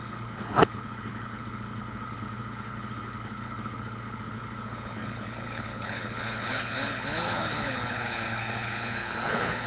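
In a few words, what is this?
chainsaw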